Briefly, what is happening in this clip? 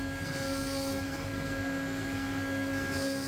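CNC wood-carving router at work: the spindle runs with a constant steady whine.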